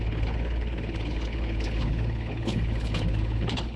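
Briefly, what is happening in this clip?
Diesel engines of a tractor and a JCB 3DX backhoe loader running steadily.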